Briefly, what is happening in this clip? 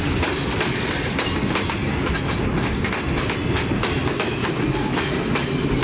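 Freight cars rolling directly over the rails, heard from between them at track level: a steady heavy rumble with many sharp clacks from the wheels.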